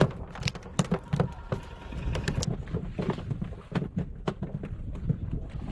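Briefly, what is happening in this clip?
Fishing boat's engine running with a steady low rumble.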